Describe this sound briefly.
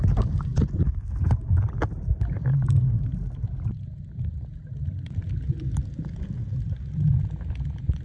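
Sea water sloshing and gurgling around a camera held at the surface while snorkeling, heard as irregular muffled rumbling with scattered clicks.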